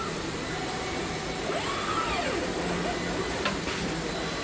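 Car-body welding line machinery running steadily, with an industrial robot's servo motor whining once about two seconds in, rising and then falling in pitch as the arm moves. A single sharp click comes near the end.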